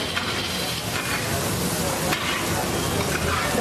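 Metal spatula repeatedly scraping and turning scrambled egg on a large flat griddle, over a steady sizzle of frying.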